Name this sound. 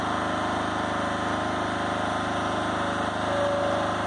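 donkey engine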